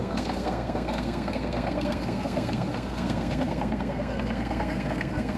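Small crawler bulldozer's diesel engine running steadily.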